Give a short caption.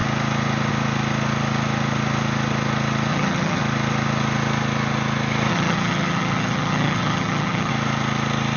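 Fort FTG7700E petrol generator's 13.5 hp engine running steadily at a constant speed, a loud even hum.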